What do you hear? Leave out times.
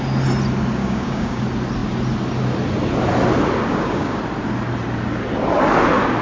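Tosaden streetcar running, heard from inside the car.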